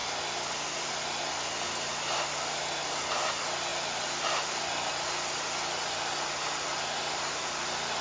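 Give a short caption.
A hot-water pressure washer's high-pressure jet hissing steadily as it blasts a metal plate to strip its paint, over a steady low drone from the washer unit. A few brief louder bursts come now and then as the jet moves across the plate.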